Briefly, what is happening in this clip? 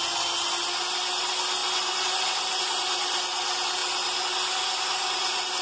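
A motor-driven wire wheel spinning steadily and brushing rust off a metal part, a constant hum under a dense scratchy hiss. The pitch sags slightly now and then as the part is pressed into the wheel.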